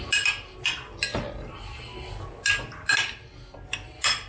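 A metal spoon stirring diced salmon in a ceramic bowl, with irregular sharp clinks as it knocks against the bowl's side.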